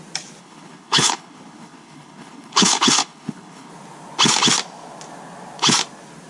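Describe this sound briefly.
King Arms Black Rain Ordnance electric airsoft rifle firing single shots, each a sharp crack. There are about nine in all, some in quick pairs.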